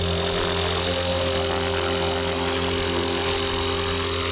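Blade Fusion 360 Smart electric RC helicopter's brushless motor, main rotor and tail rotor running at a steady head speed as it comes in to land: a steady hum with a higher whine, holding one pitch.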